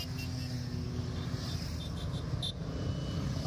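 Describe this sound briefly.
A long column of motorcycles, cruisers, scooters and sport bikes, riding past one after another, their engines running in a steady, continuous mass of sound.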